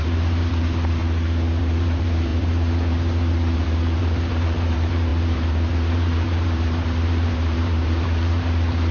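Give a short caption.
Fishing boat's motor running at a steady cruising speed, a constant low drone with a steady hum above it, over the rush of water along the hull.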